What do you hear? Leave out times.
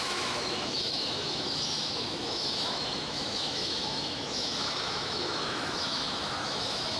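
Continuous bird chirping.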